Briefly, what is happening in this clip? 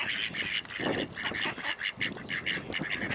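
Mallard ducks quacking in quick, repeated runs.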